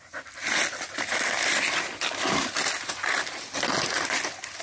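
Dry fallen leaves crunching and rustling in a run of irregular crackles, loudest about halfway through and again near the end.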